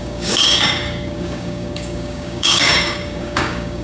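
A metal spoon clinking sharply twice, about half a second in and again past two and a half seconds, with a lighter tap just after, as it is used to scoop vanilla yogurt into a zip-top bag.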